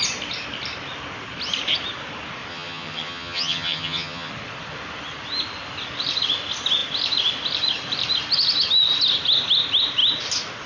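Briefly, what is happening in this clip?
Male blue-and-white flycatcher singing.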